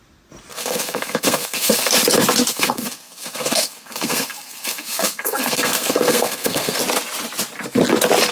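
Plastic wrapping and a cardboard box rustling and crinkling as packed chair parts are handled and lifted out. The crinkling starts about half a second in and goes on irregularly.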